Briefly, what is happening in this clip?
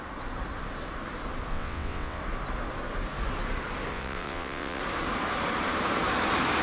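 Kia Picanto city car driving past: its engine note rises as it accelerates.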